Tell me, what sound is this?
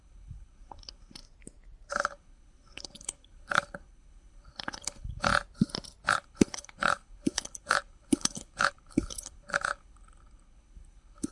Hand pump oil can squirt 01
Recorded on a Zoom H1n recorder. I squeeze the handle on the oil can and it sputtered oil out.
Spout, Lubricants, Oiler, Grease, Gun, Metal